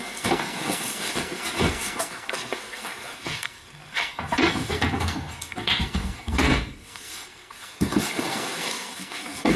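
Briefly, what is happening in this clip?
Irregular knocks, clicks and clatter of parts being handled and fitted while a coffee machine is installed.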